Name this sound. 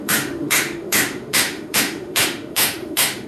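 hammer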